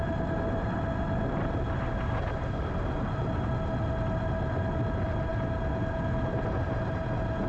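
Ariel Rider X-Class e-bike's electric motor holding a steady whine at cruising speed, under a heavy rush of wind on the microphone.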